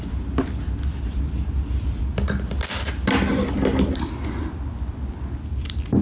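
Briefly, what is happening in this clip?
Light handling of crocheted yarn and fabric with scattered small clicks.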